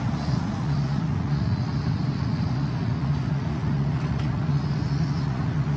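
Steady low rumble with an even hiss of outdoor background noise, unchanging throughout.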